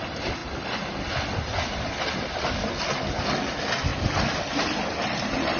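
Pool water splashing and sloshing as a man runs through waist-deep water, with irregular low rumbles of wind on the microphone.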